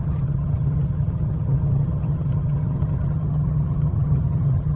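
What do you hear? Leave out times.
Caterpillar C15 diesel of a 2006 Peterbilt 379 heard from inside the cab, pulling steadily down the road. It makes an even, unchanging low drone with no shifts or revs.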